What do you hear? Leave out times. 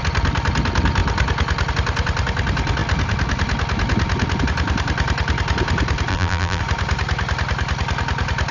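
Single-cylinder diesel engine of a HINOTA HG Gold 155 DI two-wheel walk-behind tractor running steadily under load while it pulls a disc plough through dry soil. It makes a rapid, even chugging of exhaust beats.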